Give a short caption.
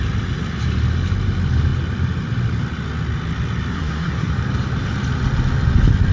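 Four-wheel drive's engine running as it drives down a soft sand track toward the camera, a low rumble growing louder as it approaches.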